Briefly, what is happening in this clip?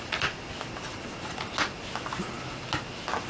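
Glossy jumbo playing cards being flipped off a deck one at a time, each card giving a short, sharp snap.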